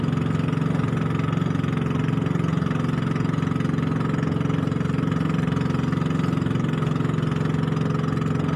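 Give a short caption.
Engine of a small outrigger fishing boat (bangka) running steadily under way, a constant drone that neither rises nor falls.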